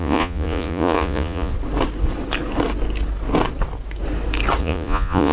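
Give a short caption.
Shaved ice being bitten and chewed close to the microphone.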